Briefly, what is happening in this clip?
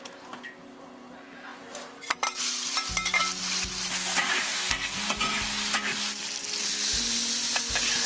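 Stir-fry sizzling in a large wok as a metal ladle stirs and scrapes it. It starts with a few light clicks.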